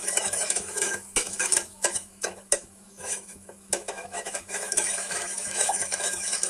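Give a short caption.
A metal spoon stirring a sugar, honey and water mixture in a metal pot, scraping and clinking against the sides and bottom.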